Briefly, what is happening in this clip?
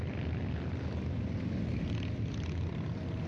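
A long procession of motorcycles riding past one after another, their engines running in a continuous drone.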